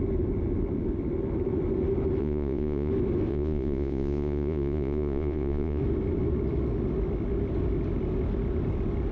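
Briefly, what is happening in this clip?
Loud, steady low rumble of wind buffeting a bicycle-mounted action camera's microphone while riding, mixed with city street traffic.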